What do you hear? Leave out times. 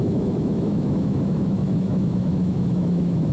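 2006 Suzuki GSX-R1000's inline-four engine through a full carbon/titanium Yoshimura exhaust, heard from the rider's seat at a steady cruise with a constant rush of wind.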